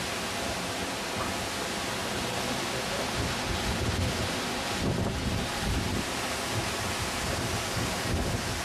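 Steady rushing of water at a mill waterwheel, with wind buffeting the microphone in uneven low rumbles.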